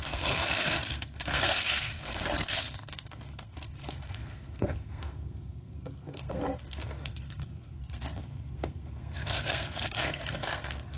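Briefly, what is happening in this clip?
Loose plastic LEGO pieces clinking and rattling while a plastic parts bag crinkles, as the pieces are handled.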